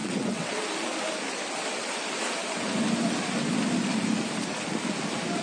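Steady rain falling, an even dense hiss, with a low rumble swelling up from about two and a half seconds in and easing off about two seconds later.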